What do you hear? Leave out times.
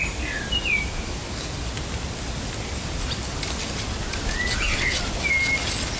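Wind blowing with a steady low rumble.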